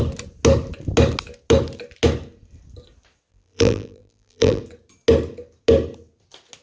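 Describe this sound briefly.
Round-headed mallet striking a chisel that cuts letters into stone.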